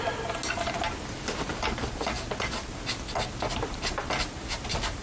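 A dozen or so faint, irregular small metallic clicks as needle-nose pliers grip and work at a split pin in the hand wheel shaft of a Vulcan toy sewing machine.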